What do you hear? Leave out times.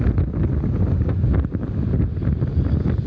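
Wind rushing over the microphone of a motorcycle riding at speed, a steady loud rumble with engine and road noise underneath.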